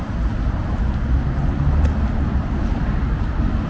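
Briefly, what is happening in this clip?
City street traffic: a steady low rumble of road vehicles.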